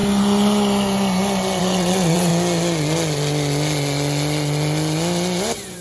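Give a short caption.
Turbocharged diesel pickup engine, run on a 2.6-inch smoothbore turbo, at full throttle while pulling a weight-transfer sled.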